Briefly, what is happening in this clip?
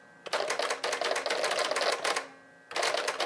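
Brother BP-30 pen plotter typewriter printing.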